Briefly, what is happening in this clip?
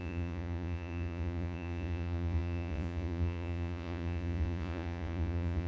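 Red-and-white electric multiple-unit train running past on a far track: a steady low rumble.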